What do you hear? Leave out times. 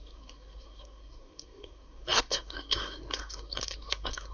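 Close-up eating sounds: raw slipper lobster shell being picked apart by hand in small clicks and cracks, and wet chewing of the raw meat.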